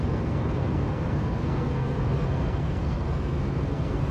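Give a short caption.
Loud, steady drone of a ship's engine-room machinery, dominated by the deep, rapidly pulsing rumble of large diesel engines running.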